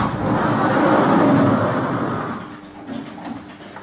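A door being opened: a sharp latch click, then a rushing, rubbing noise as it swings, fading out after about two and a half seconds.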